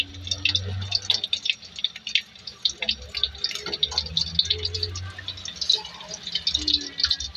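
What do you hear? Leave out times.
Battered shrimp (tempura) frying in hot oil in a wok, sizzling with a dense crackle of small spatters.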